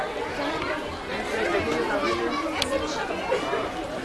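Background chatter of many people talking at once, with overlapping voices and no single speaker standing out. A single sharp click comes about three seconds in.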